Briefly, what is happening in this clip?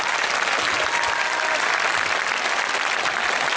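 Large crowd of spectators applauding steadily.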